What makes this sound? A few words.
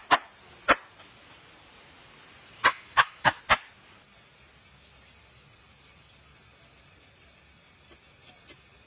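insects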